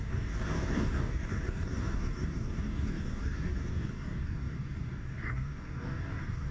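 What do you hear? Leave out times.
Snowmobile engine running under throttle as the sled travels a snowy trail, heard from the rider's seat.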